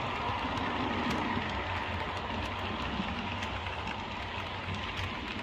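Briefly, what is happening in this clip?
H0-scale model train running along the layout track: a steady whirring of its motor and wheels with a thin whine through it and scattered small clicks.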